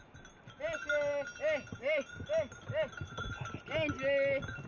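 Goat neck bells ringing steadily in a herd, with a run of about eight short rising-and-falling calls, about two a second, the last one longer and wavering.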